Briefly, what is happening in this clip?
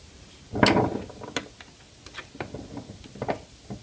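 Hand-operated arbor press crimping rivets into a Kydex sheath's straps: short clacks and knocks of metal on metal as the ram is brought down and the pieces are handled.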